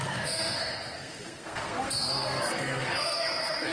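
Basketball game sounds in a large gym: a basketball dribbled on the hardwood floor, sneakers squeaking briefly several times, and spectators talking and calling out, all echoing in the hall.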